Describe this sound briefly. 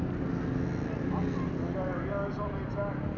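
Motorcycle engines revving, rising and falling in pitch several times, under a public-address commentator's voice.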